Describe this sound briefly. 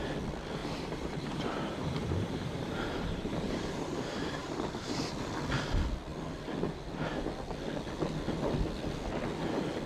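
Fat bike riding fast down a forest trail: the steady rough rolling noise of the wide tyres and the bike rattling over the ground.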